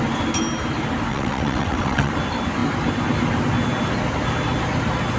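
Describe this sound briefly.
GSRTC express bus engine running steadily under way, heard from inside the cab, with the hiss of rain and wet-road noise.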